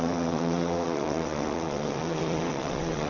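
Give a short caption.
Motorboat engine droning steadily as it crosses the water.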